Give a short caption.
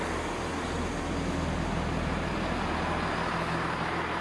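Class 165 Turbo diesel multiple unit coming into the platform.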